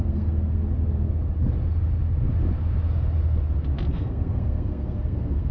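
Nodwell tracked carrier driving slowly over dirt, its engine running with a steady low drone. A few short squeaks come from the tracks and running gear, one about three and a half seconds in.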